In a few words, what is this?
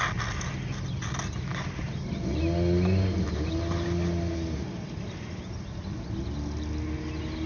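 vehicle engine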